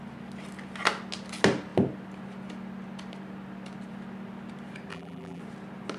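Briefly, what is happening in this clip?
Plastic embossing plates and a clear embossing folder being handled.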